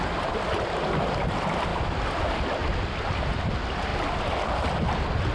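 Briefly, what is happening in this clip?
River current running steadily over a shallow rocky bed, a constant rushing of water, with a low wind rumble on the microphone underneath.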